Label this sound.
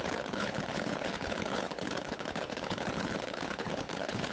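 fireworks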